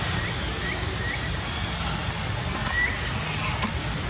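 Outdoor background with a steady low rumble and a few faint, short rising high chirps scattered through it.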